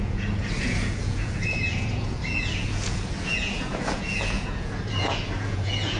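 Short, high bird chirps repeated about once a second over a steady low hum, with a few faint knocks and one sharper knock about five seconds in.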